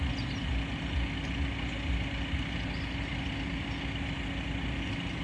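A steady machine hum, like an engine idling, over an uneven low rumble.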